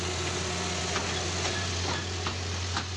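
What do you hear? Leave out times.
Diesel engine of a Caterpillar crawler dozer idling steadily, with a few light clicks over it.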